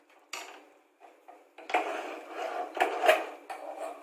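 Metal slotted spoon stirring and scraping through wet minced meat in an aluminium pressure-cooker pot. A couple of short scrapes come first, then a longer stretch of uneven stirring from about two seconds in.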